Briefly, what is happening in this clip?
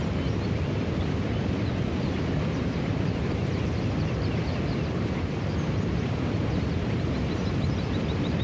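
Waterfall and river rapids rushing: a loud, steady noise of falling and churning white water.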